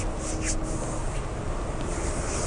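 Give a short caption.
Soft, intermittent swishing of a hand rubbing oil into the skin of the forearm, over a steady low background hum.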